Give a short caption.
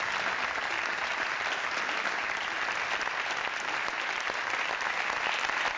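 Audience applauding.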